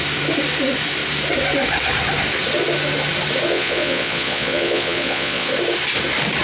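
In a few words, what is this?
pigeon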